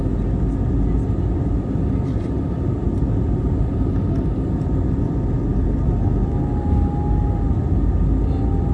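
Airbus A320neo's turbofan engines and the airliner's roll along the runway, heard from inside the cabin over the wing during the takeoff roll: a loud, steady rumble.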